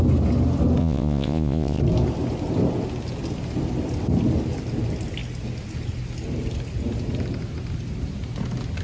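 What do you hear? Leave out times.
Thunder rumbling over steady rain. Several low rolls come and go.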